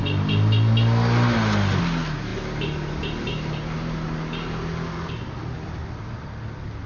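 A motor vehicle passing close by on the street. Its engine note swells and then drops in pitch as it goes past, fading to a steadier hum, with two runs of short high beeps.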